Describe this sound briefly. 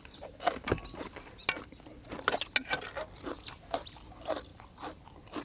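Close-up chewing of a spicy chicken-feet salad.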